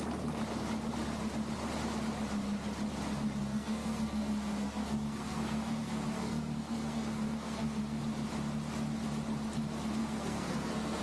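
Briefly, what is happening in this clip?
Yamaha jet ski engine running under way, with water rushing past and wind buffeting the microphone.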